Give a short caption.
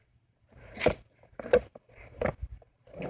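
Kryptonics cruiser skateboard rolling over asphalt through a manual, with a string of irregular knocks and clacks from the board and wheels.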